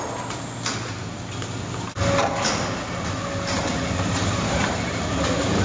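Rotary inside/outside poultry bird washer and its overhead conveyor running: a steady mechanical hum with scattered metallic clicks and clatter. The sound changes abruptly about two seconds in and carries on with more low hum.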